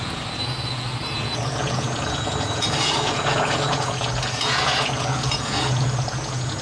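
A cooking spoon stirring and sloshing through thick curry gravy in a pan, with louder wet scraping strokes about two and a half and four and a half seconds in. A steady low hum runs underneath.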